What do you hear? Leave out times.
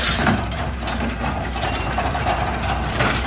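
Tracked hydraulic excavator's diesel engine running steadily while its toothed bucket digs into soil, with several short scrapes and knocks of the bucket against earth and stones.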